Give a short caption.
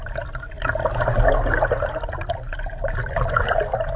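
Lake water rushing and gurgling around an underwater GoPro Hero3 in its waterproof housing, mounted under a kayak. The sound is muffled and swells and fades unevenly, with a low rumble beneath.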